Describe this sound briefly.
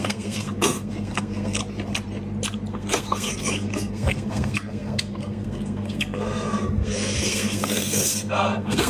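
Eating sounds: hands pulling and tearing meat and cartilage off a cooked head in spicy chili oil, with wet chewing, smacking and sucking, a dense run of irregular clicks and short noisy bursts. A steady low hum sits underneath.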